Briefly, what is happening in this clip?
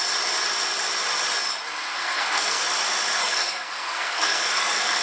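Power drill with a 3/4-inch concrete bit boring into a concrete wall.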